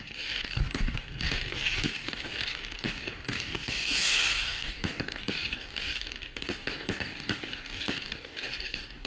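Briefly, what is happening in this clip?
Consumer fireworks going off all around: a dense, irregular run of sharp bangs and crackles from aerial shells and firecrackers.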